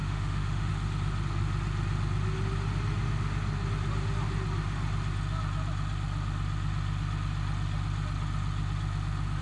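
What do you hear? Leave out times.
Heavy diesel engine of a bulldozer or dump truck running steadily at idle, low and even, with no revving.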